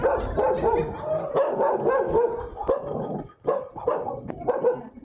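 A dog barking over and over, in a quick run of barks.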